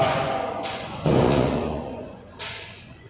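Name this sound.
voice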